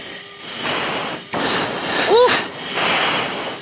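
Heavy breaths into an F-16 oxygen-mask microphone, heard over the cockpit intercom as hisses about a second long, with a shout of 'Woo!' about two seconds in. This is a passenger catching his breath after a hard G-strain.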